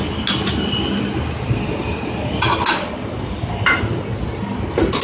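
A metal spoon and bowls clinking: a handful of separate light clinks with quiet gaps between them, as curd is scraped from a glass bowl into a steel mixing bowl of gram flour.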